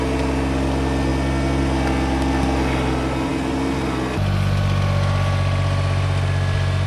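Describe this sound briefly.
John Deere 755 compact tractor's diesel engine running steadily.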